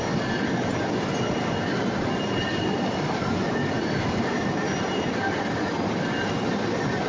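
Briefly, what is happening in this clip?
Wire stranding machine running steadily, its rotating cage and bobbins giving a continuous mechanical clatter and rumble, with short high squeaks coming and going.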